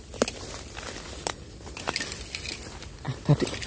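Dry bamboo leaf litter and brush crackling and rustling underfoot and against the body as a person pushes through undergrowth, with sharp crackles every fraction of a second.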